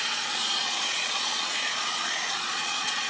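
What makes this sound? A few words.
hair dryer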